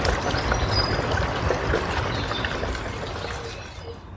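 Water pouring and trickling into a half-filled rubber-lined pond as it is pumped in through a hose, a steady splashing that dies away near the end.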